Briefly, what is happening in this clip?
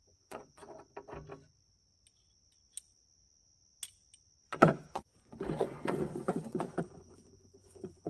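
Handling noise of heavy equipment.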